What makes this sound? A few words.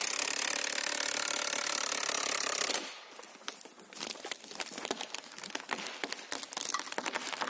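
felling wedge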